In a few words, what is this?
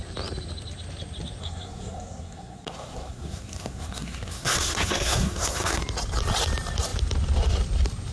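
footsteps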